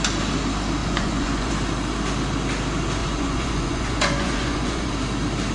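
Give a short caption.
Steady rushing roar of a gas burner under a large steel karahi. Now and then a metal paddle clanks against the pan as grated carrots and sugar are stirred.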